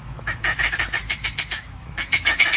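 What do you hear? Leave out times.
A chorus of frogs giving their breeding calls.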